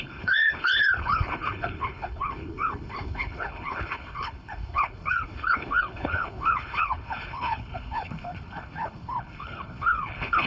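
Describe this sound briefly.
A puppy whimpering.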